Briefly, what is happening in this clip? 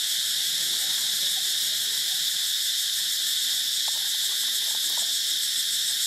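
A steady low hum with scattered faint clicks.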